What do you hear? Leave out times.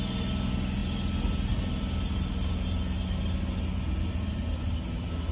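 Double-deck electric Intercity V set train pulling out and rolling past, a steady low hum and rumble from its carriages.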